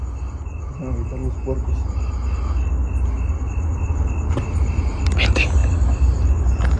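Crickets chirping in a steady, even pulse over a low rumble, with a few faint knocks about four and a half to five and a half seconds in.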